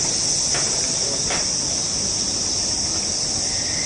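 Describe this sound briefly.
Steady, high-pitched drone of a chorus of summer cicadas in the trees, with a few faint clicks and short chirps over it.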